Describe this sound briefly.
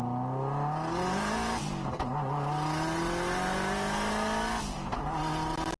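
Turbocharged all-wheel-drive Mazda Miata's engine accelerating hard, heard from inside the cabin.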